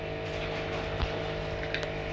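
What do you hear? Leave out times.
Hands stirring raw fish in coconut cream in a glass bowl: mostly quiet over a steady low hum.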